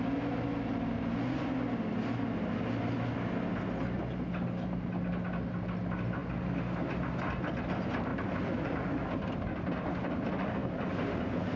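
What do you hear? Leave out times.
Diesel engines of a Sumitomo SH210 crawler excavator and a ten-wheel dump truck running hard together, their pitch swelling and easing, with scattered knocks and clanks.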